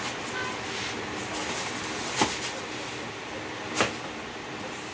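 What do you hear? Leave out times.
New sneakers and their cardboard shoebox being handled.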